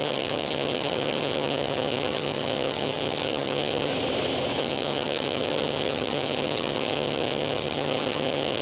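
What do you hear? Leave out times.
Air Tractor 402B's Pratt & Whitney PT6A turboprop engine and propeller running at steady power in flight, heard from inside the cockpit as a constant loud drone with a steady high whine.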